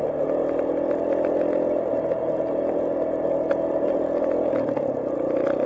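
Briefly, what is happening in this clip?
Sport quad's engine running under way, its pitch dipping and picking back up a few times with the throttle, with a few light clicks and rattles.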